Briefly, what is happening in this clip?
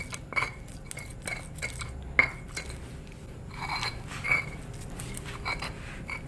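Stone pestle grinding a soft, wet paste of turmeric, garlic and rice in a stone mortar (cobek and ulekan).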